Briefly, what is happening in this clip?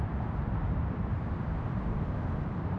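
Steady rumble of freeway traffic, a continuous deep noise with no distinct events.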